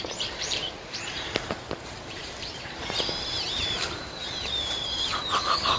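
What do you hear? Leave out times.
Small birds chirping in short, repeated arched calls, with a few faint ticks and rustles among them.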